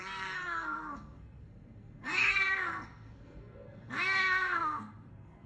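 Injured domestic cat meowing three times, each call about a second long and rising then falling in pitch, while maggots are picked out of its wound with forceps.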